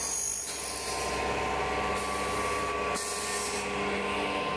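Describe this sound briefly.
Automated CNC aluminium profile punching and cutting machine running: a steady high whine.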